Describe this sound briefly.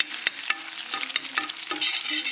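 Two eggs sizzling in oil on a dosa tawa while a steel spoon stirs and scrapes them, with frequent sharp clicks of the spoon against the pan.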